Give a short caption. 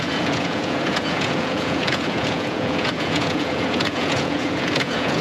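A New Holland small square baler running behind a Kubota tractor, a dense steady clatter of many small clicks and rattles over the steady hum of the tractor's engine as the baler picks up and compresses the windrow.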